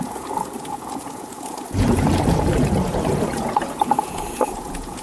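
Underwater reef sound picked up by a hydrophone: the steady fine crackle of snapping pistol shrimp, with a louder rush of water noise from about two seconds in and a few short pitched pips about four seconds in.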